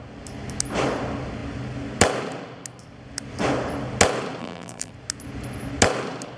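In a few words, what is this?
pistol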